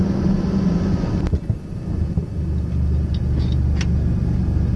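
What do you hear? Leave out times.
Cockpit sound of a Piper Malibu's turbocharged six-cylinder engine and propeller, a steady drone through the flare, touchdown and landing rollout.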